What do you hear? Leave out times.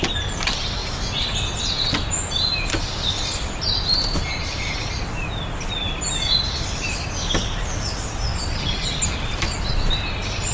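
A chorus of wild songbirds singing, with scattered light taps.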